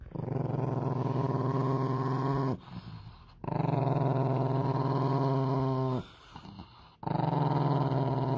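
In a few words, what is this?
dog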